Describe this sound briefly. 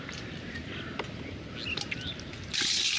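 Muddy water sloshing in a plastic basin of live catfish, with small drips and ticks.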